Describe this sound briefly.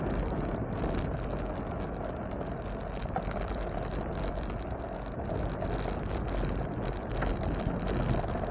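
Steady rush of wind on the microphone, with the tyre and road noise of a bicycle being ridden.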